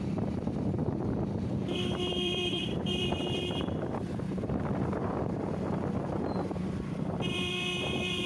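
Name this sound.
vehicle horn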